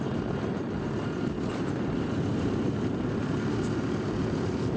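Steady engine and road noise of a vehicle travelling along a road.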